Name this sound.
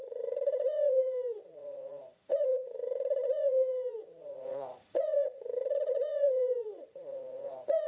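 dove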